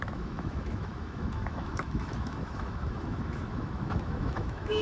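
Steady low rumble of a moving vehicle with wind buffeting the microphone, with a few light clicks. A brief pitched tone sounds just before the end.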